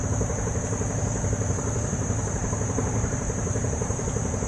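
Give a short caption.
A steady, unbroken high insect drone over a low, even engine-like rumble, with no sudden sounds.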